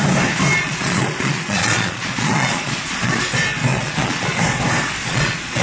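JSUN raisin colour sorting machine running: a steady hiss from its compressed-air ejectors over a low machine hum that swells and falls about twice a second.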